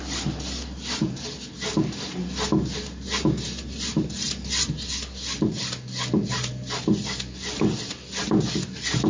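A stiff paintbrush scrubbing back and forth over a painted box in quick short strokes, about three a second. This is dry-brushing metallic gold paint onto the raised relief so that the pattern stands out.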